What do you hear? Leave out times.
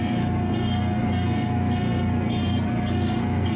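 City bus heard from inside the cabin.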